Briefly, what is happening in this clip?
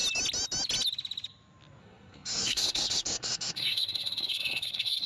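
Lure-call recording of the prenjak kepala merah, a small rufous-headed songbird: bouts of very rapid, high repeated chirping over a steady, high, insect-like buzzing trill, broken by a few short gaps.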